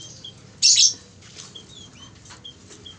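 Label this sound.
birds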